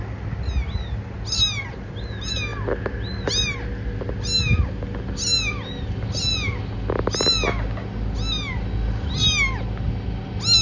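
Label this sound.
kitten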